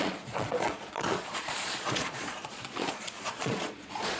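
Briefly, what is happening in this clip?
A cardboard shipping box being opened by hand: packing tape peeled and torn, cardboard flaps scraped and handled.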